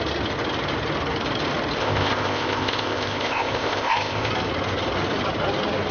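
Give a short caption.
Steel Vengeance, a hybrid roller coaster with steel track on a wooden structure, heard from the ground: steady outdoor noise and voices while the train crests the lift hill.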